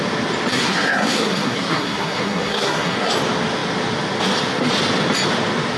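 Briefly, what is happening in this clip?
Freight wagons of an intermodal container train rolling past close by.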